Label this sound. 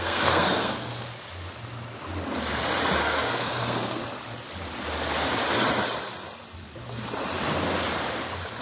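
sea waves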